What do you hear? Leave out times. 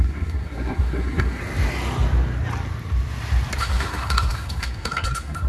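Wet concrete tipped from a steel wheelbarrow into the hole around a steel street-light pole.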